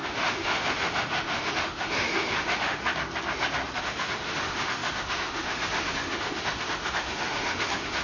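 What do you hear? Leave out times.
Hands being scrubbed hard: a fast, continuous scratchy rubbing of many quick strokes, swelling and easing a little now and then.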